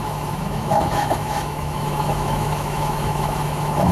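A kitchen knife dicing eggplant on a plastic cutting board: a few soft knocks about a second in and again near the end, over a steady low hum.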